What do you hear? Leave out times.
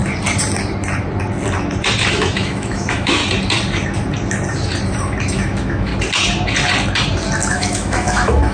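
Young monkeys sipping juice from small glass cups.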